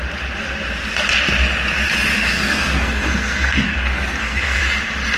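Ice hockey skates scraping and carving across the rink ice, a steady hiss that swells about half a second in as the players close on the net, with a few sharp clacks of sticks and puck.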